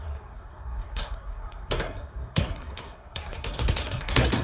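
Typing on a computer keyboard: a few separate keystrokes, then a quick run of keys near the end.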